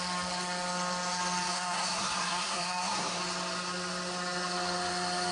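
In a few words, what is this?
CNC router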